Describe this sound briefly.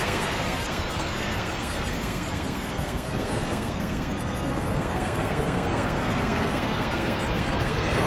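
Calm sea: waves breaking and washing in.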